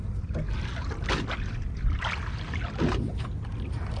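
Water lapping and splashing against the side of a small fiberglass boat, with a few short splashes about a second apart over a steady low rumble.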